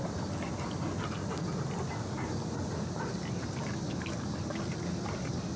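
A German Shepherd and a pit bull chewing and tugging at a raw beef tongue: wet chewing and tearing with many small scattered clicks.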